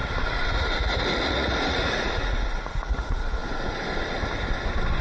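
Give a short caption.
Small waves breaking and washing up on a sandy shore.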